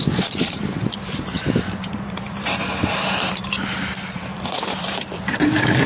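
Utility knife cutting the packing tape on a cardboard box and the cardboard end flap being pried open: scattered clicks and crinkles, with two longer scraping strokes about three and five seconds in.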